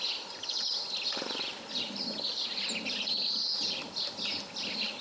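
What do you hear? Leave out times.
Many small birds chirping and twittering continuously, a dense chatter of short, high calls.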